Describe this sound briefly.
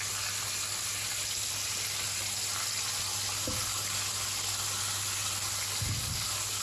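Kitchen cooking sounds.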